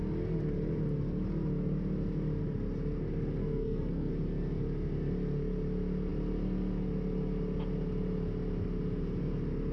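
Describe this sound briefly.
Side-by-side UTV's engine running steadily under throttle, heard from inside the cab as it drives a dirt trail, the engine speed wavering slightly up and down.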